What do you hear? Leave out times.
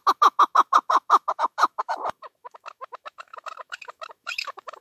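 Caged chukar partridge calling.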